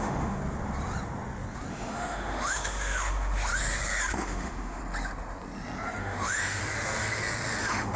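Arrma Kraton 4S's brushless motor whining, revving up and back down in quick rising-and-falling sweeps as the truck takes its jumps. A sharp thud about four seconds in and another near the end mark the truck's landings.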